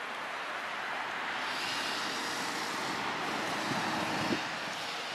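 Steady traffic noise from cars passing on a multi-lane road, swelling a little in the middle and easing again.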